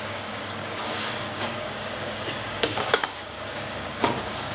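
Metal loaf tins of bread taken from the oven and set down on a glass ceramic hob, giving a few separate knocks and clinks over a steady hum.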